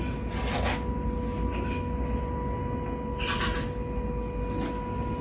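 Heavy insulated power cables being handled and dragged against a steel electrical panel: a few brief scrapes and rustles, the loudest about three and a half seconds in, over a steady low hum with a faint steady whine.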